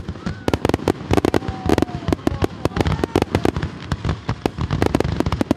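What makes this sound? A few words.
fireworks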